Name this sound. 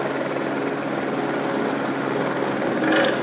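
ambient noise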